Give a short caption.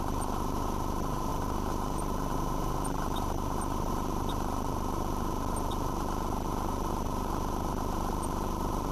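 Steady, unchanging machine drone with a constant electrical hum from the sewer CCTV inspection equipment, running without any change in pitch or level.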